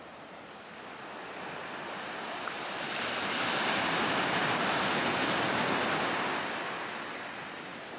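Ocean surf on a rocky shore: one wave surging in, loudest about halfway through, then washing back out.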